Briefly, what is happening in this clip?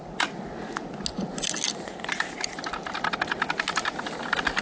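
Small metallic clicks and rattles of a rimfire rifle's tubular magazine being loaded: the brass inner magazine tube worked out and back in at the muzzle end, with cartridges and metal parts clicking.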